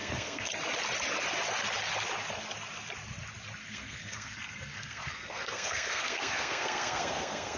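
Two slow swells of rushing noise, like surf washing in, about five seconds apart, over a faint low rumble.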